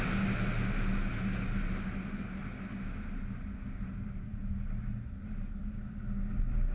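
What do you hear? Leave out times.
A VW Tiguan driving, heard from a camera suction-mounted on its hood: steady wind, tyre and engine noise.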